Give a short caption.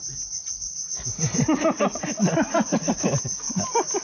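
Insects chirring in a steady, evenly pulsing high drone.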